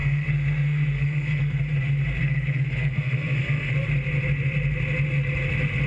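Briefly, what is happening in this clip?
Brisca F1 stock car's V8 engine running at steady revs close to an on-board microphone, with a constant low drone.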